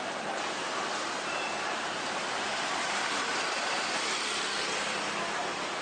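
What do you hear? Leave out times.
City street traffic.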